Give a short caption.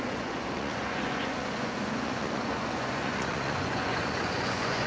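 Passing road traffic: heavy diesel lorries and vans running by, with engine and tyre noise.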